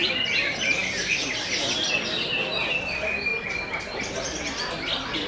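Many caged green leafbirds (cucak hijau) singing at once in a contest, a dense chorus of fast overlapping chirps and trills.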